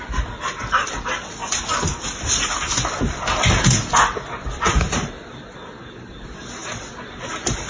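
Two dogs play-wrestling on a dog bed: scuffling and soft dog noises in short irregular bursts, loudest about four seconds in, then quiet for the last few seconds.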